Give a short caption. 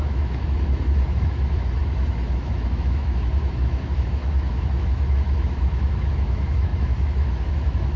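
Fire department vehicle engines idling: a steady low rumble with a faint steady whine above it.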